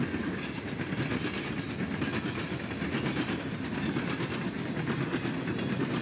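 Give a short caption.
Loaded freight train of coke cars rolling past, its wheels clicking over the rail joints.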